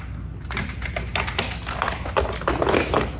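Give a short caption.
Tesla Cybertruck tonneau cover being rolled up by hand, its extruded slats clicking and clattering against each other in quick, irregular knocks that grow louder as the roll builds.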